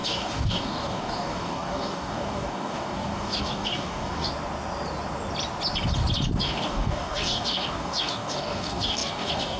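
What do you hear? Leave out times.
Tree sparrows chirping: clusters of short, quick, high chirps that come and go, with a few low thuds.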